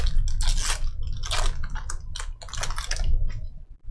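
Crinkling and crackling of a plastic trading-card wrapper being handled and pulled open, in a run of irregular bursts that dies away near the end.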